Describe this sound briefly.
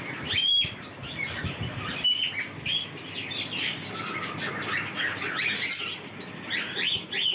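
Caged cockatiels and budgerigars chirping and squawking over one another, with a few short flurries of wing flapping.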